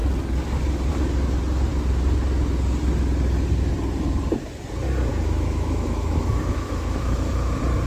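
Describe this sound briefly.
A vehicle engine running with road noise as it drives along, a steady rumble with level engine tones.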